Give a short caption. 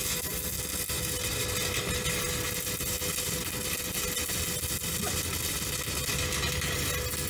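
Small 120-volt inverter stick welder arc welding overhead on a steel trailer crossmember.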